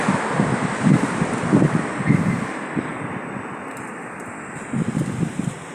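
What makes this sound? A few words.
wind noise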